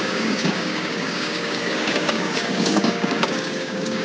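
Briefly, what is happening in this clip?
A four-wheel drive's engine running steadily at low speed as it drives through a shallow river crossing, with water washing around the vehicle and a few light knocks.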